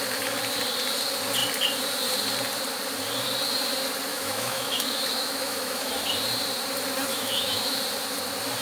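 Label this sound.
bees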